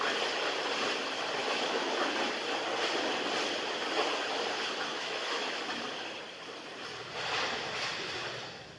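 A swimmer's arm strokes and kicks splashing through pool water in a steady, rhythmic wash. The splashing fades as the swimmer moves away, with a brief surge about seven and a half seconds in.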